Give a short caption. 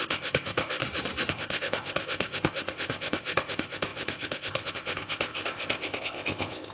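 A dog in labor panting heavily.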